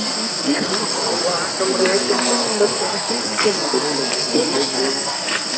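A chorus of forest insects keeps up a steady, high-pitched drone.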